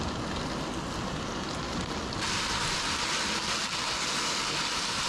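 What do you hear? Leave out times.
Ground meat and diced potatoes sizzling in a skillet on a propane camp stove, a steady frying hiss.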